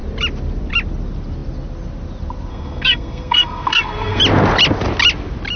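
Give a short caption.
Arctic skua calling as it dive-bombs.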